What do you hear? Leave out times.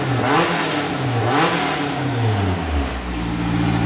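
2003 Honda S2000 F20C four-cylinder engine running on an open header with no exhaust fitted, revved in several quick blips that rise and fall in pitch.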